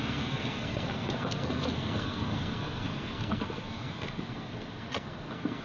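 A car passing on the street: a steady rush of tyre and engine noise that slowly fades, with a couple of light knocks.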